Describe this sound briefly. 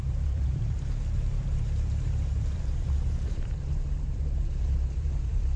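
Motor scooter's small engine running steadily as it pushes through deep floodwater, with a continuous rushing splash of water against its front and wind on the microphone.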